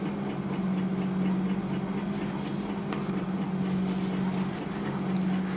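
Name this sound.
hum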